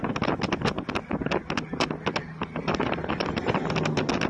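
Wind buffeting the microphone of a camera filming from a moving vehicle, heard as a dense, irregular crackle over a steady low vehicle rumble.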